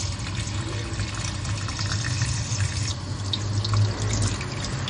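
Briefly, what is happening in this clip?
Kitchen tap running in a thin stream into a stainless steel sink, splashing over razor clams being rinsed and rubbed by hand. A steady low hum sits beneath the water.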